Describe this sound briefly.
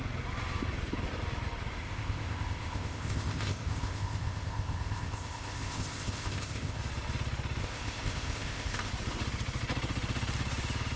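Single-cylinder dual-sport dirt bike engine running under way on a rough trail, steady throughout.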